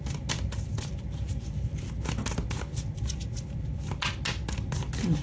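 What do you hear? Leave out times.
A tarot deck being shuffled by hand: scattered short card clicks and rustles, irregular and continuing throughout, over a low steady hum.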